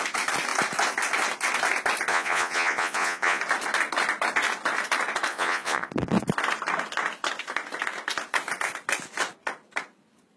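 A small group of people clapping their hands in fast, dense claps that stop suddenly about nine and a half seconds in.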